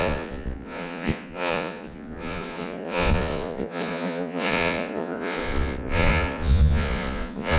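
A person breathing hard and rhythmically close to the microphone, quick even breaths of exertion from scrambling up a steep rocky ridge. Wind buffets the microphone near the end.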